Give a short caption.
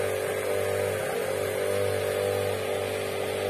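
Fire engine's motor running steadily to drive its water pump as it draws water from the river: a constant, even engine drone.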